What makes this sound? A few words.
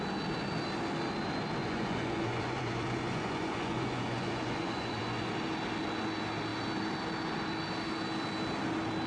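jet engine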